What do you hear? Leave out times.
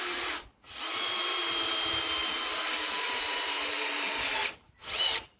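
Cordless drill-driver working into a wooden roof batten in three runs.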